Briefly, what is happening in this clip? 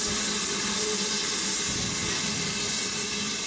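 BR Standard class 9F steam locomotive moving slowly.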